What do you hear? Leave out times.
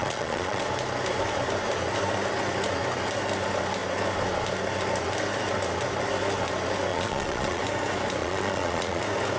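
Stand mixer running at its lowest speed, its dough hook kneading pizza dough in a steel bowl: a steady motor hum. This is the last stage of kneading, with the final oil being worked into the dough.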